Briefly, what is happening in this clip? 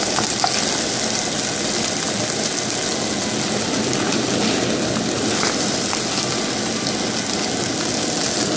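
Ground-beef burger patties sizzling steadily as they fry in fat in a nonstick pan.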